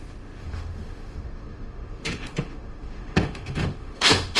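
Tools and hardware being handled: short clicks and knocks in three small clusters, about two, three and four seconds in, over a faint low hum.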